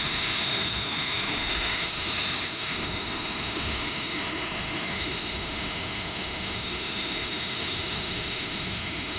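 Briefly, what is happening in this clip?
Oxy-fuel torch flame hissing steadily as it heats a bent axle shaft to straighten it. A low hum comes in late on.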